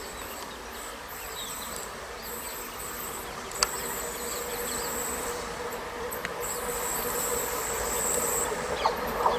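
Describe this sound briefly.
Insects buzzing high and on and off, over the steady hum of an approaching diesel-electric multiple unit (DEMU) train that slowly grows louder.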